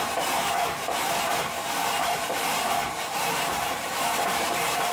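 Vegetable spiralizer being turned by hand, its blade cutting a raw vegetable into thin strands with a steady cutting noise.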